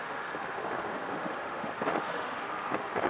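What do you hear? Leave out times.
Engine oil running steadily out of a drain-valve hose into a plastic drain pan.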